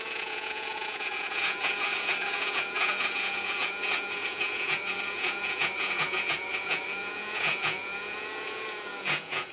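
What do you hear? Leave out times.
Electric mixer grinder running with a steady whine while oil is added to emulsify egg whites and garlic into mayonnaise; its pitch wavers slightly as the mixture thickens.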